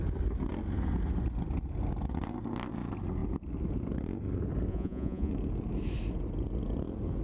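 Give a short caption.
A group of cruiser motorcycles running and pulling away one after another, a steady low engine rumble throughout.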